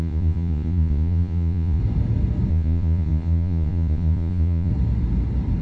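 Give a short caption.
Steady low rumble of cabin noise inside a Boeing 737-900 on its approach descent: the CFM56-7B engines and airflow over the fuselage heard through the cabin.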